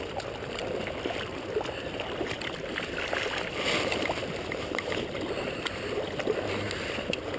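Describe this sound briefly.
River water lapping and gurgling close by, a steady rush of current.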